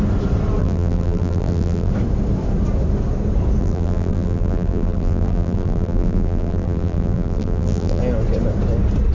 on a train from bratislava to stadlau